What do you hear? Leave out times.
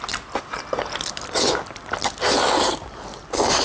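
A person eating seafood zhajiang noodles close to the microphone: several loud slurps with wet chewing and mouth noises between them.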